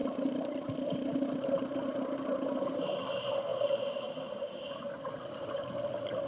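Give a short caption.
Underwater recording of a scuba diver breathing through a regulator.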